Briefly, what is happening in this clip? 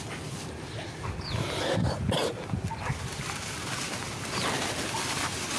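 Dogs moving through dry rice stubble, the straw rustling.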